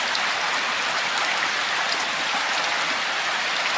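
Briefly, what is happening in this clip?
Steady rain: an even hiss with scattered faint ticks of drops.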